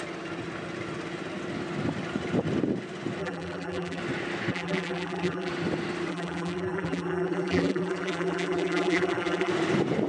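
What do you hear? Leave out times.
SM42 diesel-electric shunting locomotive running under load as it hauls a train of wagons past, its diesel engine droning steadily.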